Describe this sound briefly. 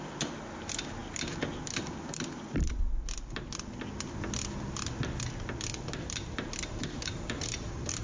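Ratchet wrench clicking in quick, uneven runs as it tightens the mounting bolts of a rear wheel hub bearing.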